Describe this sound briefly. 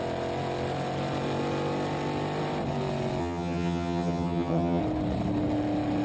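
Small block supermodified's V8 engine racing flat out, heard from inside the open cockpit.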